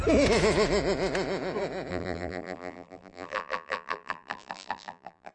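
Laughter: a long wavering laugh that fades away, then a quick run of short 'ha' bursts that tails off.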